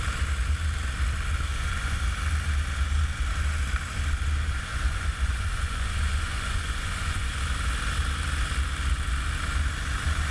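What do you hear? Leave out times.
A 2009 Harley-Davidson Dyna Super Glide's V-twin engine running steadily while cruising, under a heavy low wind rumble on the microphone.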